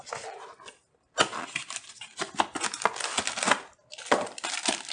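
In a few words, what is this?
packaging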